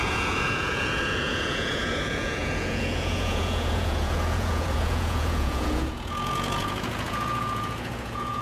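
Jet airliner passing close along the runway, its engine noise sweeping as it goes by. Then a tractor's low engine rumble, and near the end a vehicle's backup alarm beeping three times, about once a second.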